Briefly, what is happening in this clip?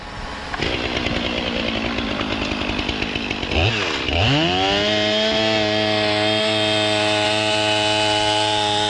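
Gas chainsaw revving up and cutting through a stack of slab wood at full throttle, its pitch sagging now and then as the chain bites.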